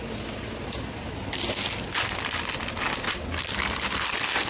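Clear plastic packaging bag crinkling as it is handled and opened by hand, in irregular rustles that start about one and a half seconds in.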